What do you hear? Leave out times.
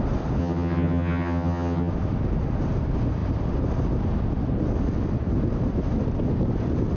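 Steady rush of wind and road noise from a car driving along at speed, with no breaks or distinct events.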